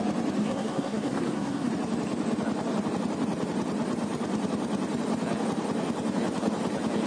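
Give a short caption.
Honda Tiger's standard single-cylinder four-stroke engine idling steadily in neutral through a custom exhaust, a rapid even putter.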